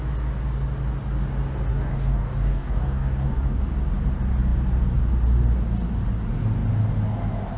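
Low, steady engine rumble of a motor vehicle, swelling louder through the middle and easing off near the end.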